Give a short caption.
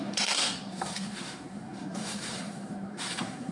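Panko breadcrumbs rustle and crunch as hands press them onto egg-dipped pork rolls in a ceramic dish. Wooden chopsticks clack against the dish and bowl.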